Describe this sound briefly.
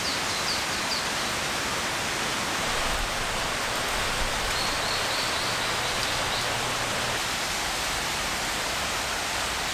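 Steady rushing noise of rain and running stream water.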